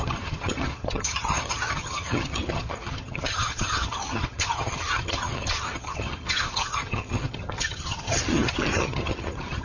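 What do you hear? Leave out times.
Frozen white ice being bitten and chewed close to the microphone.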